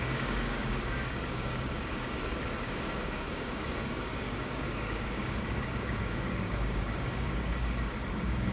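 Suzuki four-cylinder engine idling steadily, misfiring and shaking: the mechanic puts the misfire down to a dead or dying ignition coil.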